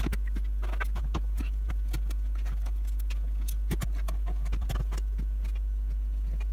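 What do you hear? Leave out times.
Scattered small clicks and taps of hand tools, screws and a circuit board being handled against a metal chassis.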